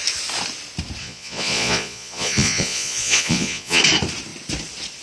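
A dog scuffling and breathing hard while tugging at a weight-machine cable, with a sharp clank from the weight stack about three and a half seconds in.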